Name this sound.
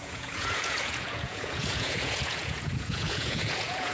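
water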